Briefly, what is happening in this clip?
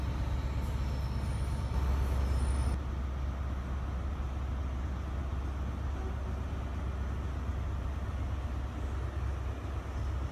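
A Heathrow Express Class 332 electric train running past along the platform over a steady low rumble.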